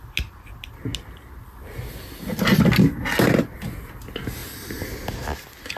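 Light clicks and knocks of a power-supply circuit board and multimeter test probes being handled, with a louder knock about three and a half seconds in.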